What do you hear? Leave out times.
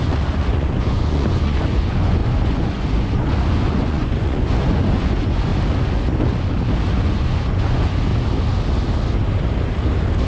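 Wind rushing over the microphone of a GoPro on a moving car: a loud, steady, even rush, heaviest in the low end, with no letup.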